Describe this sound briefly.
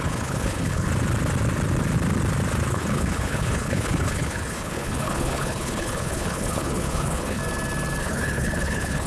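Helicopter engine and rotor noise.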